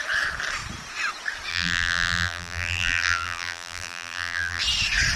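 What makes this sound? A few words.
white stork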